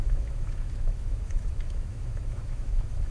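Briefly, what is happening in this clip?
Muffled low rumble of water moving around an underwater camera housing.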